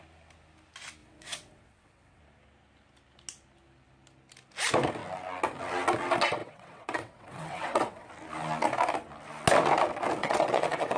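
Infinity Nado spinning top whirring on a clear plastic arena floor with a faint steady hum and a few light clicks. About five seconds in a second top is launched into the arena and the two spin against each other, a loud run of scraping and sharp clacks as they clash and skid, with one especially sharp clack near the end.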